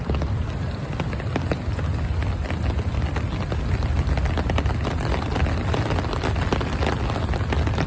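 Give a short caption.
Steady rain falling onto a flooded street and lawn: a dense, even patter of drops hitting standing water.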